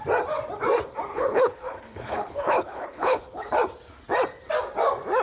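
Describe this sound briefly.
Kennelled dogs barking.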